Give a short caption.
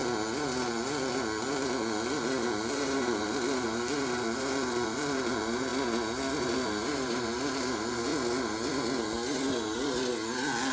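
Pulsed MIG welding arc on 5052 aluminum plate, from a Miller XMT304 with an Optima pulse box feeding 0.047 in 5356 wire in pure argon.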